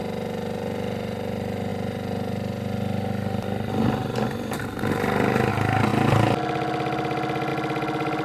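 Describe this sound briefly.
Small electric motor spinning the LED rotor of a persistence-of-vision magnet pole display, a steady hum made of several tones.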